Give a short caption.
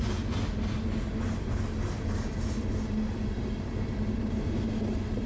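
Loaded coal hopper cars of a freight train rolling steadily past, steel wheels rumbling on the rails.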